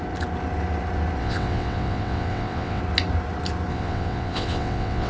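A person eating by hand, chewing leafy greens and rice, with a few short wet mouth clicks and smacks, the loudest about three seconds in, over a steady hum.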